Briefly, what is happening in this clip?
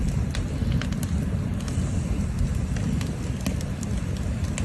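Wood fire crackling in a stove made of stacked steel wheel rims.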